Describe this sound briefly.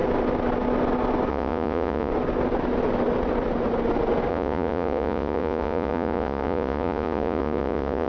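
Suzuki GSX-R750 sport bike's inline-four engine running at a steady highway cruise, heard from the bike itself with wind rushing past.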